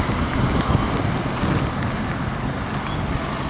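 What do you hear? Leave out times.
Steady rushing noise of a swollen, fast-flowing river in flood, with wind buffeting the microphone.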